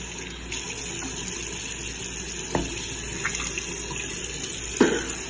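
A tap running steadily into a bathroom sink. There is a light knock about halfway through and a sharper, louder knock near the end.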